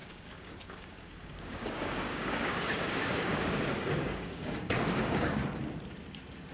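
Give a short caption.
A heavy earthmoving machine's diesel engine running while loose stone tumbles and rattles, with many sharp knocks of rock on rock.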